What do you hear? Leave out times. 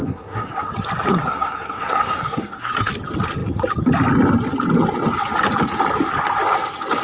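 Sea water sloshing and splashing against the hull of a small wooden outrigger boat in choppy waves, in uneven swells, with a faint steady hum underneath.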